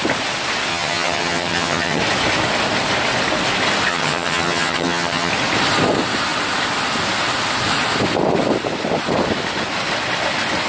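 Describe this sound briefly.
Typhoon storm: wind-driven heavy rain and gusting wind in a steady rush of noise.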